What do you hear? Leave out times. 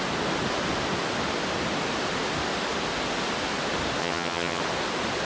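A steady, even rushing noise like pink noise or distant rushing water, holding the same level throughout with no rise and fall.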